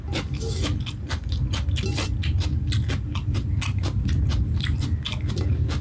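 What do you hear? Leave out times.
A person chewing and biting into rice, egg curry and boiled eggs eaten by hand, with many quick wet smacks and small crunches, and fingers working the rice on a steel plate. A steady low hum runs underneath.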